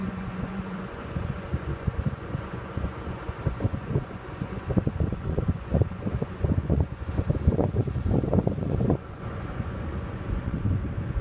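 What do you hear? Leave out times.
Diesel engine of an excavator idling steadily.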